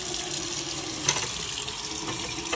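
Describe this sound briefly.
Bathroom faucet running into the Waterpik's clear plastic reservoir as it fills.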